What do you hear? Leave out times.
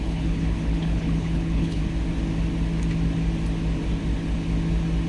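Steady low mechanical hum of a running machine, an even drone with a constant pitch and a low rumble beneath it.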